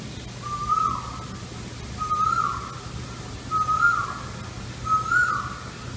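A cat's congested nose whistling with each breath: a short, thin whistle that rises then falls, repeating about every second and a half, five times. The whistle comes from snot partly blocking the nostrils.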